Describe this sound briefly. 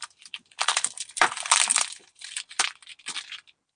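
Car tyre crushing small objects.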